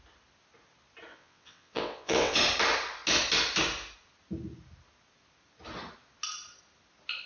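Hammer tapping a nail set against a steel door-hinge pin to drive it up out of the hinge: a quick run of about eight sharp metal taps a couple of seconds in, then a few single taps and metallic clinks near the end.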